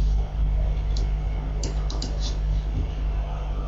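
Several faint computer mouse clicks, about five, scattered between about one and two and a half seconds in, over a steady low hum.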